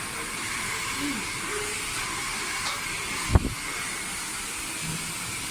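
Handheld hair dryer running at a steady rush of air while hair is blow-dried straight over a round brush. A single brief thump a little past halfway.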